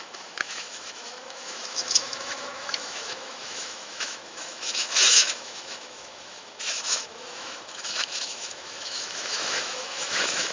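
Small clicks, taps and rustles of matches and a match case being handled, with a louder half-second scratching hiss about five and a half seconds in.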